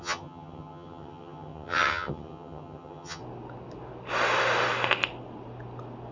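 A person's breathing while vaping: a short sharp breath about one and a half seconds in, and a longer, louder breath lasting most of a second about four seconds in. A few faint clicks fall between and after them.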